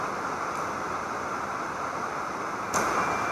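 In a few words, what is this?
room tone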